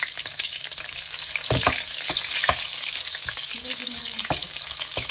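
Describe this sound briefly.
Whole garlic cloves sizzling in hot olive oil, stirred with a slotted metal spoon that knocks against the pan several times.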